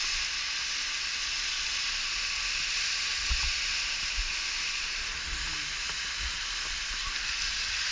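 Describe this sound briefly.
Steady rushing hiss of a waterfall, with a few scattered knocks.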